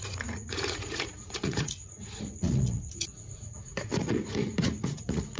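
Crisp fried flour crackers clattering into a plastic jar from metal tongs: a run of sharp clicks and rattles. Near the end, denser clicking as a plastic screw lid goes onto the jar.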